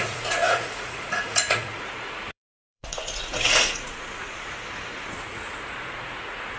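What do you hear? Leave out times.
A pot of sambar simmering with a steady hiss, and a metal utensil clinking against the pot several times.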